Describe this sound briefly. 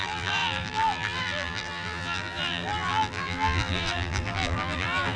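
Indistinct voices of players and spectators calling and shouting across an open field, many short overlapping calls with no clear words.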